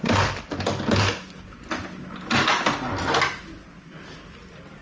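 Hard plastic clunks and clicks from an HP LaserJet Pro MFP M428dw laser printer as its scanner unit is lifted and its front door opened to reach the toner cartridge: about four knocks in the first three and a half seconds, then quiet.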